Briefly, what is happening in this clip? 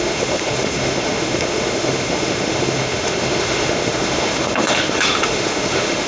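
Hot pot broth bubbling steadily in a clay pot over a portable gas burner.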